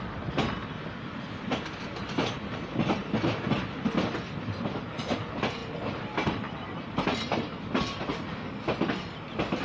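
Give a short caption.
Passenger train running along the track, heard from on board.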